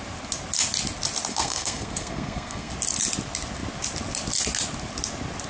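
Thin plastic takeaway food tray crinkling and clicking as it is handled and its lid is worked at, a handful of short crackles over quieter rustling.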